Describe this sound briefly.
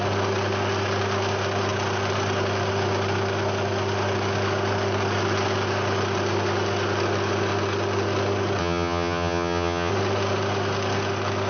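Drilling machine spindle running with a steady motor hum.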